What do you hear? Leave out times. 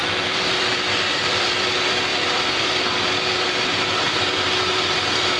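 Steady construction-site machinery noise: an engine running at a constant pace under a broad, even rumble and hiss, with a constant hum through it and no knocks or changes.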